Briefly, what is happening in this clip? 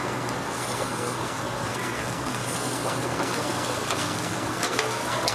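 Meat sizzling and hissing on a shawarma stand's vertical rotisserie, over a steady low hum, with a few light taps and scrapes as a long knife shaves meat off the cone.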